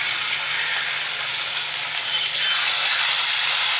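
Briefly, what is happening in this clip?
Wet ground masala paste (ginger, garlic, cumin, onion, cardamom and clove) sizzling loudly as it hits hot oil and browned onions in a steel kadhai and is stirred with a spatula.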